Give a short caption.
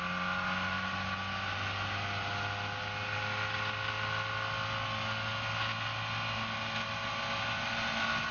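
Caterham Seven race car's engine at full throttle, heard from the open cockpit over wind and road rush.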